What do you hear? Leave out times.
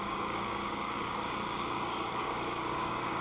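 Honda Bros 160's single-cylinder engine running steadily as the motorcycle rides along at low speed, heard through a helmet-mounted camera.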